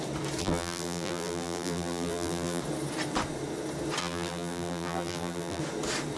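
Slotted metal spatula clacking and scraping against a flat chapati pan as chapatis are turned and stacked, with a sharp clack about half a second in, another about three seconds in, and lighter taps later, over a steady low hum.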